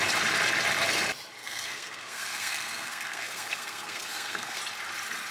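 Blended tomato sizzling and spattering loudly as it is poured into hot oil with cumin in a pan. About one and a half seconds in, the sound drops suddenly to a softer, steady sizzle.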